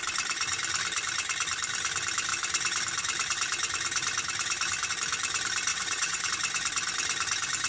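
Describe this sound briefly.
Small flame-heated model Stirling engine running, its pistons and crank linkage making a fast, steady clatter.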